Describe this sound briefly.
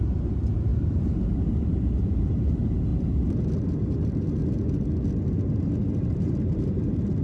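Jet airliner noise heard from inside the cabin: a loud, steady rumble of the engines and airflow.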